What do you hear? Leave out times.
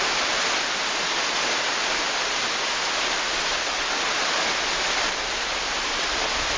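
Apa Spânzurată waterfall rushing: a loud, steady hiss of falling water with no other sound over it.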